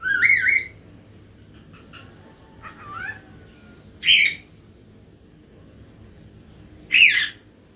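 Cockatiel calling: four short, warbling whistled calls spread over a few seconds, the second one softer than the other three.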